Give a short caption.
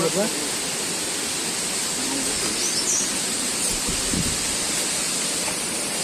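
Steady outdoor background hiss.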